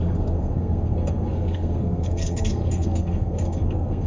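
Steady low hum of a car's engine and air conditioning running while parked, with faint scattered clicks and crunches of someone eating crispy fried chicken.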